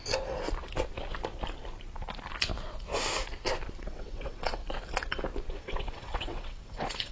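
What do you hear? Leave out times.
Close-miked eating sounds: biting into and chewing pieces of food from a spicy stew, with wet mouth clicks throughout and several louder bites.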